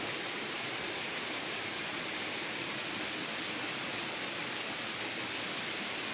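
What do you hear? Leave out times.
Waterfall pouring and splashing over rock: a steady, even rush of falling water.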